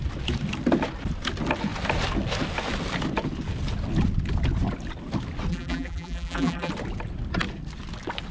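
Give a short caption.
Wind buffeting the microphone and water slapping against the hull of a small outrigger canoe, with scattered knocks and rattles of fishing gear being handled in the boat.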